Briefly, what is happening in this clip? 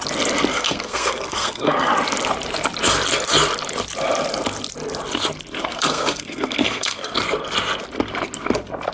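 Close-miked eating of instant ramyeon noodles: continuous wet chewing.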